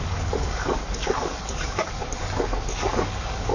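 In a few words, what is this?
spoon stirring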